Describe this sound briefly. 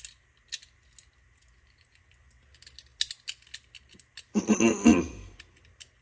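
Light metallic clicks and clinks of a toggle switch and its hex nut being handled against a thin sheet-metal switch plate.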